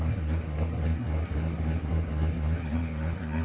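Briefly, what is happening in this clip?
International Harvester super stock diesel pulling tractor engine idling steadily and loud, with a fast deep pulse.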